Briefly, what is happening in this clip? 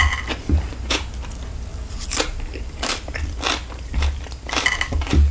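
Close-miked chewing of crisp vegetables.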